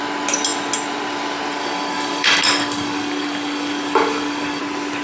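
A metal spoon clinking against a stainless-steel pot, with light taps early and two sharp clinks about two and a half seconds in. A wooden spatula knocks the pot once as the sauce is stirred, over a steady low hum.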